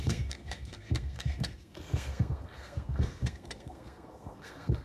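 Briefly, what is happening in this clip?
Irregular thumping and rattling as a tabletop and the toys on it are shaken to stage an earthquake.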